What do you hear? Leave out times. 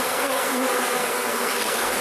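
Many honeybees buzzing around an opened hive in a steady hum.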